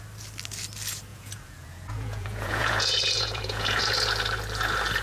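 A few light clicks and scrapes, then from about one and a half seconds in water pouring and splashing, louder and steady to the end.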